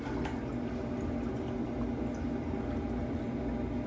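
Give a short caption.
Water running steadily in a stainless-steel darkroom sink, over a constant low hum.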